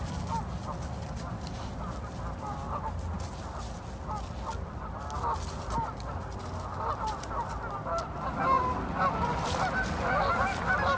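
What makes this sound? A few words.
goose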